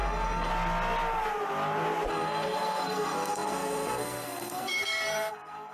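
Porsche 911 GT3 (997.2) flat-six engine running at fairly steady revs, its pitch drifting gently, then fading out near the end.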